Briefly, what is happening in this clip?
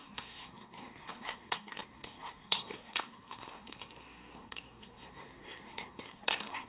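Crunching bites and chewing of an extra-crispy Noorang Tongdak fried chicken drumstick.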